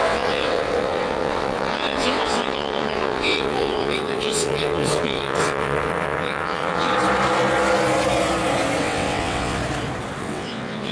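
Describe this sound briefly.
Pack of super late model stock cars racing around the oval, their V8 engines rising and falling in pitch as the cars come past and move away.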